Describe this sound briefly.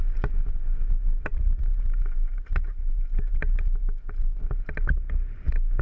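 Mountain bike descending a dirt and gravel track, recorded from a helmet camera: steady wind rumble on the microphone and tyre hiss, with many sharp clacks as the bike rattles over bumps.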